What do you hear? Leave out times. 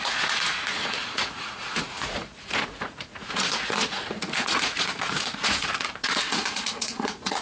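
Thin protective plastic film being peeled off the back of a new iMac, crinkling and crackling with many sharp little clicks. It comes in several stretches.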